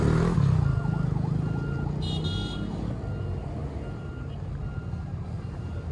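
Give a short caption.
Scania K400IB Touring coach's 13-litre straight-six diesel running as the bus pulls away.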